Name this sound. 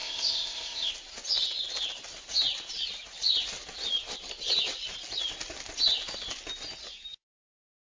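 animal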